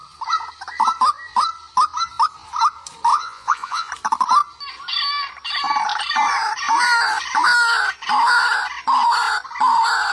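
Young white-breasted waterhen calling: a fast run of short, clucking notes, several a second, that about four and a half seconds in turns into louder, denser, more varied croaking calls.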